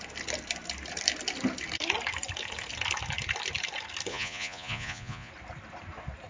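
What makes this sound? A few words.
water tap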